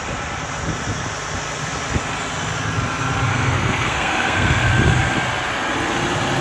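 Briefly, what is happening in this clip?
Diesel engine of a tiller ladder fire truck running as the truck pulls out and drives past, with a faint whine that rises slowly in pitch.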